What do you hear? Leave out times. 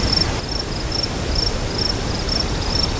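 Cricket chirping faintly.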